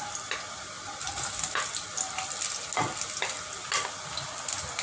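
Sliced red onions dropping into hot oil in a wok and sizzling, with several sharp knocks from the wooden spatula pushing them off a glass plate.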